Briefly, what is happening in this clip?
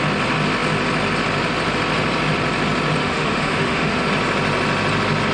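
Turbo diesel engine from a 2002 Land Rover Defender, fitted in a Series 109, running steadily under way. Its note climbs slowly.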